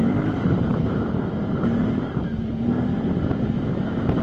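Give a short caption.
Off-road vehicle's engine heard from on board while riding a dirt track, its pitch repeatedly climbing and dropping back with throttle and gear changes.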